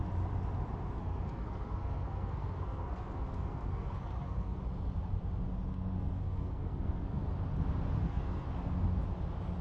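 Ford Transit-based camper van's engine running at low speed as it pulls into a parking space: a steady low rumble.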